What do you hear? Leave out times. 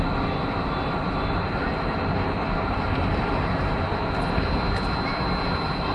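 Steady rumbling hiss of a large indoor arena.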